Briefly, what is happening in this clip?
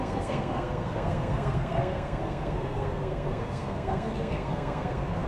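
Dubai Metro train running steadily, heard from inside the carriage as an even rumble, with faint voices of passengers in the background.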